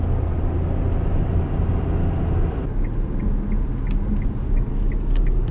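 Steady low rumble of road and engine noise inside a moving Kia car's cabin. About halfway through the higher part of the noise falls away and faint, evenly spaced ticks come in, a little over two a second.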